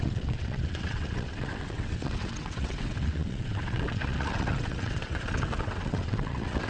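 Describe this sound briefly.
Wind rushing over a GoPro's microphone and mountain-bike tyres rumbling over a dry dirt trail on a fast descent, with the bike clattering and rattling over bumps throughout.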